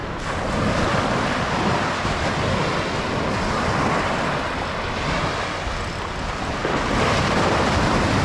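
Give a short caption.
Small waves breaking and washing up a sandy beach, with wind buffeting the microphone.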